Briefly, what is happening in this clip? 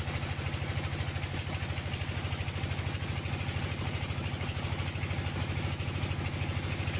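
Bandsaw mill running steadily as its blade rips lengthwise through a log: a constant low machine drone under the even noise of the cut.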